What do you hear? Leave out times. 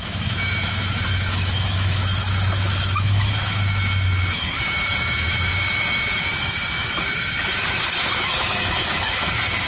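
Radio-controlled model Cat D11 bulldozer working in loose dirt.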